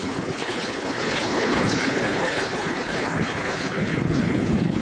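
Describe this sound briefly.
Chairlift running: a steady mechanical noise from the moving haul cable and chair, growing louder as the chair nears a lift tower.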